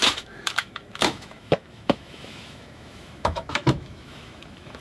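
Scattered knocks, clicks and clunks of things being handled and set down, with a small cluster of thuds near the end.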